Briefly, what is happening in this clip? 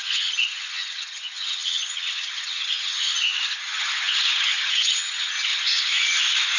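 Small birds giving short, high chirps here and there over a steady outdoor hiss, with a few sharp clicks and rustles.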